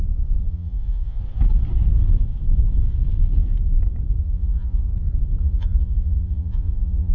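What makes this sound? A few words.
rifle shot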